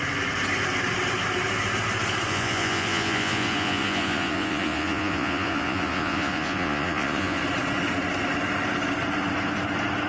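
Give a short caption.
Diesel-electric locomotive of the ZCU-20 class hauling a passenger train.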